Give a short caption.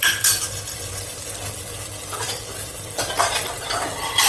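Metal ladle stirring pork pieces in a stainless steel pot, scraping and clinking against the pot's sides and bottom, with a faint sizzle from the meat frying.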